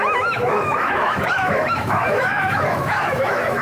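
A chorus of Alaskan husky sled dogs yipping and barking, many short rising-and-falling yelps overlapping without a break.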